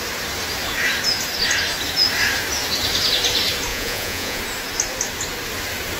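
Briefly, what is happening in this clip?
Birds chirping in short, scattered calls over a steady outdoor background hiss.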